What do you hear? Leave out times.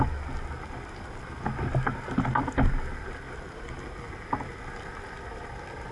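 Underwater ambience with a steady hum that wavers slowly in pitch, like a boat motor heard through the water.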